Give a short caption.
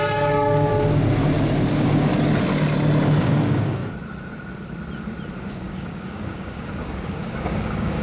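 Diesel-electric locomotives passing with passenger trains: a steady engine drone over wheel and rail noise.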